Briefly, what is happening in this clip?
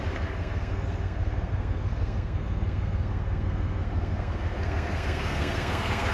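Mercedes-Benz 1622 truck's diesel engine running steadily while it drives the hydraulics that raise the Meiller tipper body.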